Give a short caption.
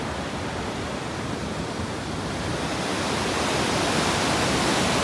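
River waterfall and rapids rushing over rock ledges: a steady, loud wash of whitewater.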